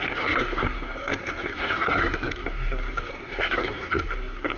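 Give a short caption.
Water rushing and splashing along the bow of a moving racing canoe, heard close to the waterline, with irregular small splashes.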